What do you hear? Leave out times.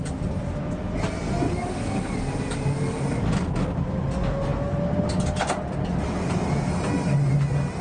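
Tram running along the rails and picking up speed, heard from the driver's cab.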